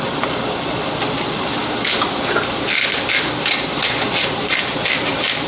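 McCormick black peppercorn grinder being twisted by hand, cracking whole peppercorns: a few strokes about two seconds in, then an even run of short grinding clicks about three a second.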